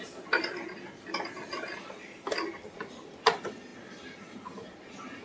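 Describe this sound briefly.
Light clicks and taps on a plastic sewing machine body with soft handling rustles, as a thread spool is fitted and the machine is threaded.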